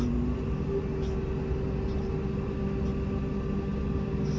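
Komatsu WA270 wheel loader's diesel engine running steadily under load while it pushes snow with its plow, a deep rumble with a constant tone running through it.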